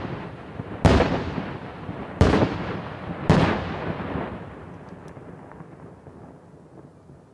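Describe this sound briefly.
Aerial firework shells bursting in a steady sequence.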